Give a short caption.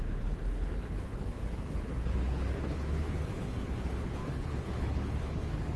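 Steady city traffic and road noise heard from the open top deck of a moving sightseeing bus: a continuous low rumble of engines and tyres.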